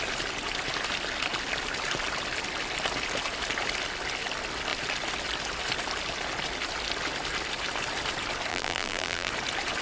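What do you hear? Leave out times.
Fountain water falling and splashing steadily into its basin.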